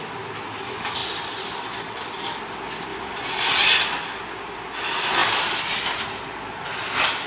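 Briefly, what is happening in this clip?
Remote-control toy car whirring across a tiled floor in several short bursts, a rushing hiss with no clear tone.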